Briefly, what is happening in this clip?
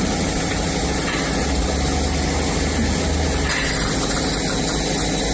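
Standing narrow-gauge steam locomotive 99 7241-5 hissing steadily as it simmers, with scattered sharp metallic knocks and clanks from crew working on the engine.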